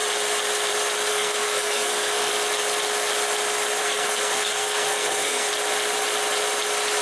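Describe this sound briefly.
Belt grinder running steadily with a constant hum while a large Bowie knife's edge is sharpened against the slack part of an 800-grit belt, the belt hissing against the steel.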